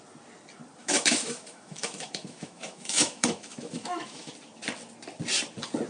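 A taped cardboard box being torn open by hand: packing tape ripped off and flaps pulled back, heard as a string of short, irregular tearing and rustling bursts.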